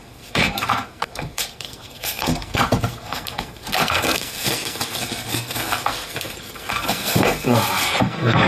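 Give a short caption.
Small objects being handled and set down on a desk: a run of sharp knocks, clicks and rattles.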